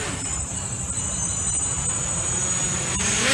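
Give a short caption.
Small quadcopter drone flying, its motors and propellers giving a steady high-pitched buzzing whine over a lower hum.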